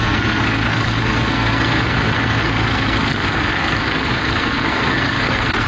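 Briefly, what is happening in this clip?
Diesel tractor engines running steadily while pulling ploughs through stubble, with a low, even drone.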